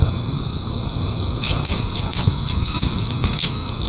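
Handful of 50p coins clinking together as they are shuffled in the hand: a quiet first second or so, then a run of light, quick metallic clicks.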